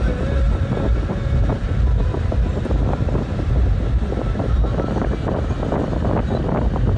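Car cabin noise while driving slowly: a steady low rumble of engine and tyres with wind buffeting the microphone, and a few short knocks in the second half.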